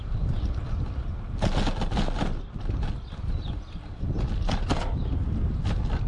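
Wind rumbling on a bicycle-mounted camera's microphone. Two bursts of rattling clatter, about two seconds in and again about four and a half seconds in, as the bicycle rolls over the railroad tracks and bumps in the path.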